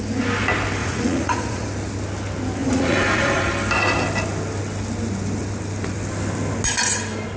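Low sizzling of hot orange-caramel crêpe Suzette sauce and metal utensils working against the pan as the sauce is spooned over a crêpe, with one sharp knock a little past six and a half seconds in.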